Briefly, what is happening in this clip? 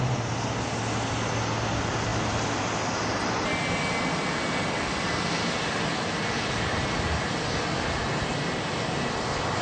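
Cirrus single-engine piston propeller airplane at full power on its takeoff roll and climb-out, its engine drone swelling as it passes.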